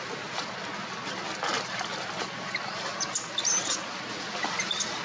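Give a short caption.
Steady outdoor background with scattered short, high squeaks and chirps and dry rustling clicks, such as monkeys moving and squeaking among dead leaves.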